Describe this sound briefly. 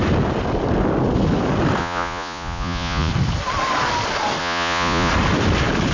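Wind buffeting the microphone of a skier moving downhill, mixed with the hiss of skis scraping over packed snow.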